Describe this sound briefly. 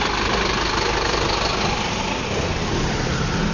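Neobus city minibus's diesel engine running as the bus manoeuvres slowly past at close range.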